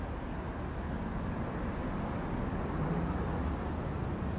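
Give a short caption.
Steady noise of busy road traffic.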